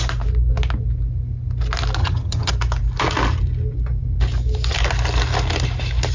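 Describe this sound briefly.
Plastic snack wrappers crinkling in irregular bursts as packets are picked up, handled and put back among others.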